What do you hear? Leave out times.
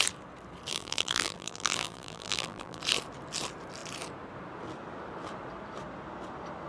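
Close-miked eating sounds: quiet chewing with occasional small clicks over a steady background noise.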